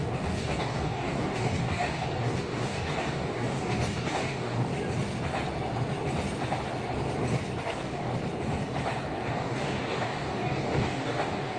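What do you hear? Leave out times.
Electric locomotive and a long freight train of container wagons passing close by: a loud steady rumble with the wheels clicking in a regular rhythm over the rail joints.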